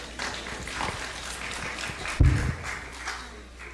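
A few scattered hand claps, then one loud, deep thump about two and a half seconds in from a handheld microphone being bumped or handled.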